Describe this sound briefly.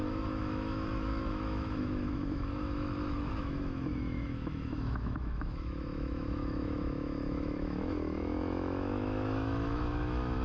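Honda CRF250L single-cylinder four-stroke dual-sport motorcycle being ridden. The engine's pitch rises and falls several times with throttle and gear changes, over a steady low rush of noise.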